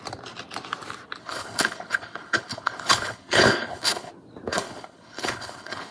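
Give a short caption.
Paper and card rustling, crinkling and clicking as a hand-sewn journal's cover, pages and thread are handled.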